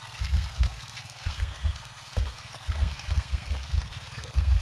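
Water from a hose jetting down inside a 1.5-inch pipe as the pipe is jabbed into wet ground, gurgling and splashing out the top with washed-up sand. Dull low thuds come one or two times a second, irregularly.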